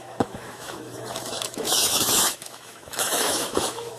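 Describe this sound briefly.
Wrapping paper crinkling and tearing in several short bursts as presents are unwrapped.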